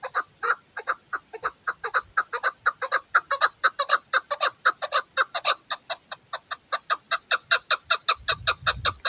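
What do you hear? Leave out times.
Chukar partridge calling.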